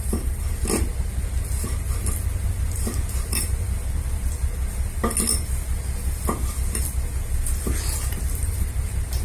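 A knife cutting raw meat into pieces on a wooden chopping board: irregular knocks as the blade strikes the board, over a steady low hum.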